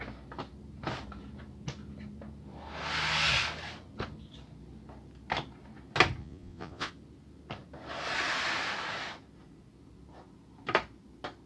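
Plastic bottom case of a Toshiba Satellite C55 laptop being prised apart with a plastic pry tool: the retaining clips snap loose one after another in sharp clicks, with two longer scraping passes as the tool slides along the seam, about two and a half and seven and a half seconds in.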